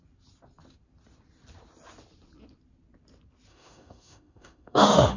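Stiff pages of a large picture book rustling faintly as they are handled, then one loud paper swish about five seconds in as a page is turned.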